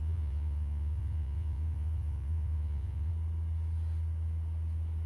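A steady low hum with no change and no other sound.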